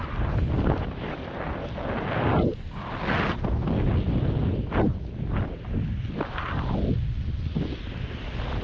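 Wind buffeting the microphone of a camera held aloft under a parasail: a loud, low rumble that swells and drops in irregular gusts.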